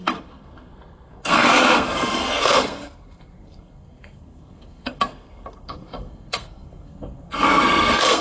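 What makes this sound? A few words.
cordless drill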